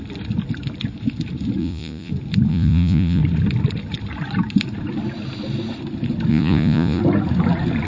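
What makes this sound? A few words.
scuba bubbles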